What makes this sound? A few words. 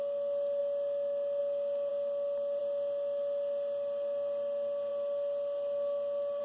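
vacuum cleaner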